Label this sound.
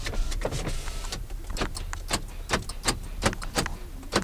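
car interior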